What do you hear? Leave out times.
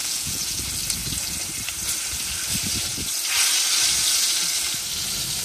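Milkfish steaks sizzling steadily in hot oil in an aluminium wok, with a metal spatula scraping and clinking against the pan as the pieces are turned.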